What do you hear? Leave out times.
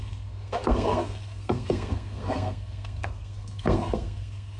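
Wooden spoon stirring chicken curry in a nonstick pot, scraping and knocking against the pan at irregular moments while the chicken, tomatoes and ginger sizzle in the oil, over a steady low hum.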